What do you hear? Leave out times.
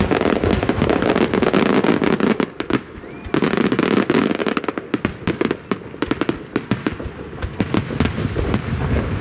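Large starmine fireworks barrage: many shells bursting in quick succession, a dense run of sharp bangs and crackles over a continuous rumble.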